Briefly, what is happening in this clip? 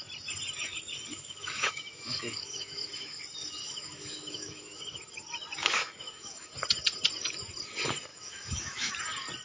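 Rural outdoor ambience: a steady high insect chirring from the grass, with scattered small knocks and rustles.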